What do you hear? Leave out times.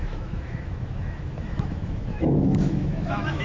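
Live sound from an outdoor football pitch: players shouting during play.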